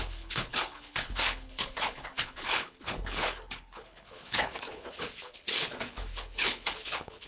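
Cement-sand mortar being flung from a metal pan onto a brick wall as a spatter coat: a quick, irregular run of short splats and scrapes as it is scooped and thrown again and again.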